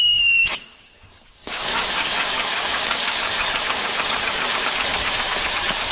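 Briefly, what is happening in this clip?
Spinning wheel firework nailed to a tree, burning.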